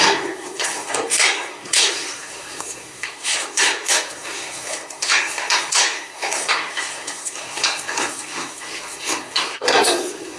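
Sharp metal clicks and light knocks of a radiator valve's compression nut and fitting being handled and pushed onto a copper pipe, irregular and a second or so apart, with a louder clank near the end.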